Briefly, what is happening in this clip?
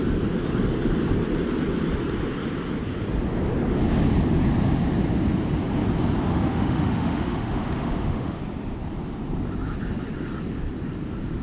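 Wind noise on the microphone over the steady wash of ocean surf.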